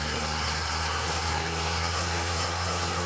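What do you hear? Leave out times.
Fiat tractors' diesel engines running.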